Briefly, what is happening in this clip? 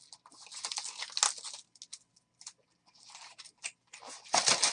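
Plastic-foil wrappers of baseball card packs being torn open and crumpled by hand.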